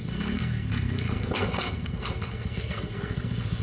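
Generator set's engine running, picking up speed about half a second in and then running steadily with a fast, even pulse. Two sharp knocks sound about one and a half seconds in.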